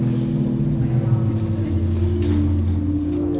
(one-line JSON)
{"title": "Organ in the Gedächtniskirche", "date": "2010-09-22 13:35:00", "description": "Organ of the new Kaiser-Wilhelm-Gedächtniskirche with construction workers working on the old part of the Kaiser-Wilhelm-Gedächtniskirche in the background.", "latitude": "52.50", "longitude": "13.33", "timezone": "Europe/Berlin"}